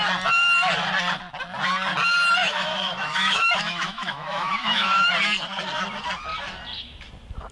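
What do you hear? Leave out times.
Domestic geese honking over and over in quick, loud calls.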